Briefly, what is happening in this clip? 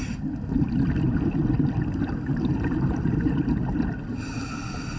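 Scuba regulator breathing underwater.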